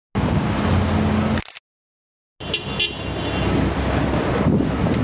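Street traffic: motor vehicles running and passing, a steady rumble. The sound cuts out to dead silence at the start and again about one and a half seconds in, for about a second each time.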